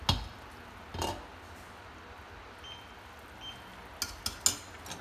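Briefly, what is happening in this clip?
Scattered sharp clinks and clanks of a glass pot lid, a metal ladle and chopsticks knocking against a stainless steel cooking pot, a dozen or so hits, some in quick little clusters, as the braised meat and mushrooms are stirred.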